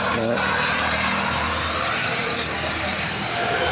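A voice briefly just after the start, then steady outdoor background noise with no distinct event.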